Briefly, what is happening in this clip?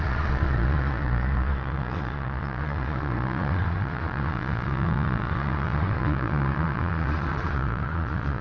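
Steady road traffic noise.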